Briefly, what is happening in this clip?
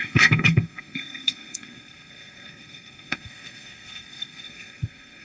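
Small plastic-handled ink blending brushes knocked and set down on a glass craft mat.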